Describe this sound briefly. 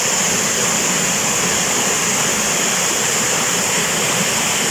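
Waterfall rushing steadily down a rock face, an even, unbroken hiss of falling water.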